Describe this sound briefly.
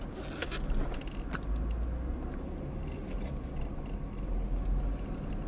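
Car driving along a street, heard from inside the cabin: a steady low engine and road rumble.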